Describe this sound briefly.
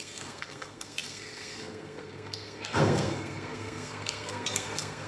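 Close-up eating sounds: wet chewing and lip smacks.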